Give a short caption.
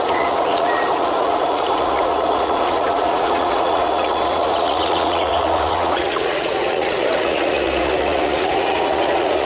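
Traxxas TRX-4 radio-controlled crawler trucks driving through a shallow creek.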